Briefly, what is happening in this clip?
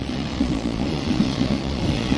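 Freight train's container wagons passing close by at speed.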